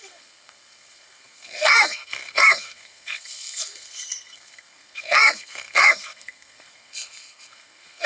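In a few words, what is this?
dog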